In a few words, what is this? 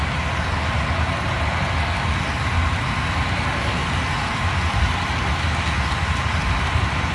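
model train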